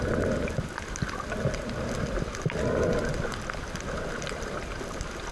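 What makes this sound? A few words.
water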